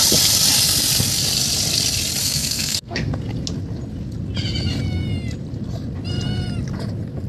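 Whole fish frying in hot oil in a wok, a steady loud sizzle that cuts off suddenly about two and a half seconds in. After that it is much quieter, and near the end an animal calls twice in short, high, wavering cries.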